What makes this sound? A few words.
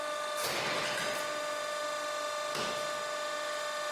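tyre lever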